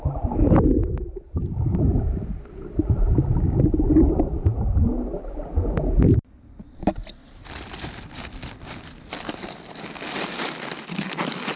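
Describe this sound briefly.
Muffled underwater sound of water sloshing and gurgling around a submerged camera, with irregular swells and dull knocks.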